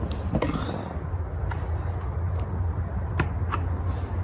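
Plastic oil filler cap on a Chevrolet 5.3 V8's valve cover being gripped and twisted off: faint handling noises with two sharp clicks, one about half a second in and one near the end, over a steady low hum.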